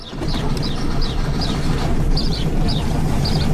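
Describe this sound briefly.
A sailing yacht's engine control panel gives three short high beeps as the key and start button are worked.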